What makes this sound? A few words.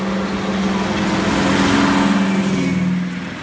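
diesel locomotive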